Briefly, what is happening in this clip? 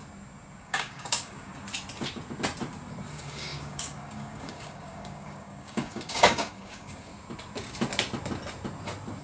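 Irregular clicks and knocks of hands and a small tool working at an airsoft M4 rifle's stock to get it off.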